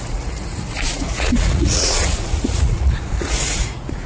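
Walking on an asphalt path: scattered scuffs and rustles of footsteps and leash over a low rumble.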